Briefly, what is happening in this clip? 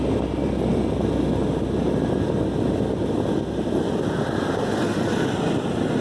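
Motorcycle engine running steadily while riding at low speed, with wind rushing over the microphone.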